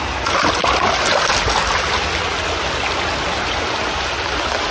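A small stream running steadily over rocks. A quick cluster of sharp splashes and scrapes starts about half a second in and is over by the second second, as a hand grabs a banded water snake from shallow water under a boulder.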